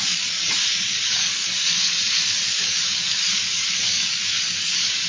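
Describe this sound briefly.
Diced vegetables (onion, carrot, capsicum and corn) sizzling in butter and oil in a non-stick frying pan, stirred with a silicone spatula.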